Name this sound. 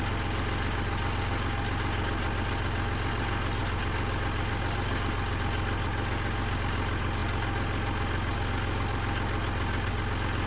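tractor engine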